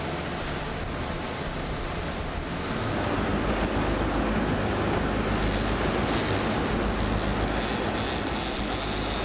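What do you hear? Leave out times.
Sportfishing boat under way at trolling speed: a steady engine drone under the rush of its churning wake.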